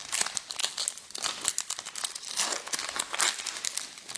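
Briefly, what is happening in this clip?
Foil wrapper of a Pokémon Burning Shadows booster pack crinkling and tearing as it is opened by hand.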